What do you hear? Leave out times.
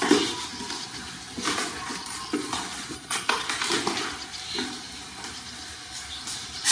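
Kittens scuffling and wrestling.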